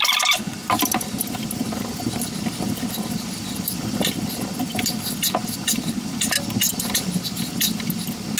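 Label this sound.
bolts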